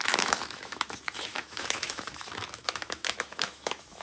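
Glossy wrapping paper being crumpled and lifted out by hand, a dense run of irregular crinkles, loudest in the first half second.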